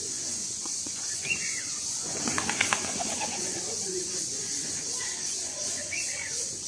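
Birds calling, with low cooing and a couple of short chirps, and a quick run of clicks about two seconds in.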